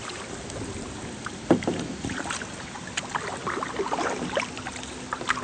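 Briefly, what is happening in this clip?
Kayak paddles dipping into river water: irregular splashes and drips from the paddle blades.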